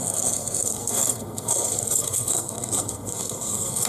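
Irregular rustling and crinkling of wrapping being handled, with small scattered clicks and a sharper click near the end.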